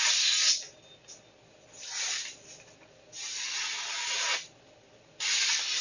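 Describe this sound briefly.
Freshly sharpened 14-inch carbon steel chef's knife slicing through hanging newspaper: five short, clean hissing cuts with pauses between them, the fourth a little longer and the third fainter. The clean, even hiss is the sign of a razor-sharp edge.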